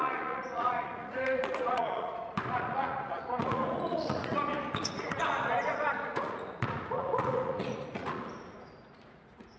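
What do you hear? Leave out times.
A basketball bouncing on a gym floor during play, with players' voices throughout, in a large gym.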